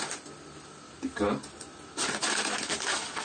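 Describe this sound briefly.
Dry oat flakes and their packaging rustling and crackling as oatmeal is spooned out, in two clusters of rapid clicks, with a couple of short spoken counts between them.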